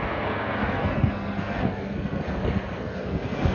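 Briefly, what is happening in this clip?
Bombardier Dash 8-400 (Q400) twin turboprop droning low overhead on landing approach, its Pratt & Whitney PW150A engines and propellers giving a steady low hum.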